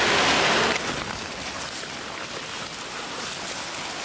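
A car passing close by on the road, a rush of tyre and engine noise that is loudest in the first second, followed by a steady rushing noise.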